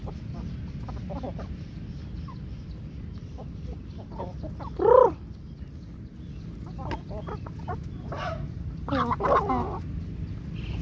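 A flock of chickens and roosters clucking as they forage, with short calls scattered throughout. One loud call comes about halfway through and a quick run of loud calls near the end, over a steady low rumble.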